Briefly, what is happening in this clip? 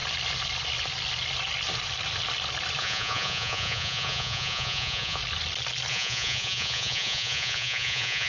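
Chicken pieces sizzling steadily in hot oil in a stainless steel pot, with a few light clicks of metal tongs against the pan as the pieces are turned.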